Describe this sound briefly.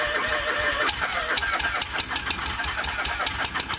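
A few short knocks and scrapes.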